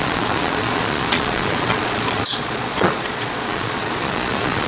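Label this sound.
power drill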